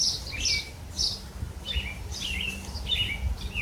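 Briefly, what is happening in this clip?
Small birds chirping continuously in quick runs of short, high chirps, over a low rumble.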